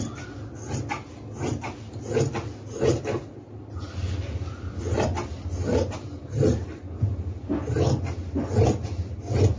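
Scissors cutting through cloth in a run of short snips, about one or two a second, with a pause around three and a half seconds in, over a low steady hum.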